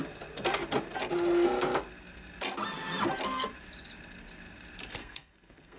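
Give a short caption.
Brother computerized embroidery machine working in short, irregular bursts of clicks and whirs.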